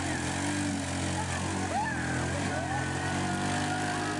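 Quad bike (ATV) engine running steadily under heavy load as it tows a caravan through deep mud.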